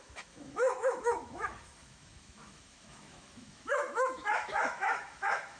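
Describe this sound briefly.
A dog barking in short, high-pitched barks.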